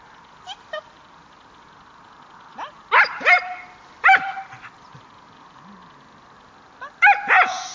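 A dog giving short, high yelping barks: two faint ones about half a second in, then a loud pair, another a second later, and a loud pair near the end. It is the excited, unwanted vocalizing that the obedience training is meant to get rid of.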